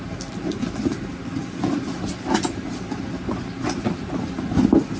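Small items being packed by hand into a Dooney & Bourke mini Kendall leather drawstring bag: soft rustles and light clicks, with one firmer knock near the end.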